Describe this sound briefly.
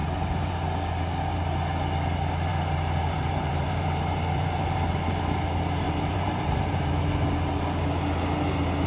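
Shantui crawler bulldozer's diesel engine running steadily under load as the blade pushes wet mud.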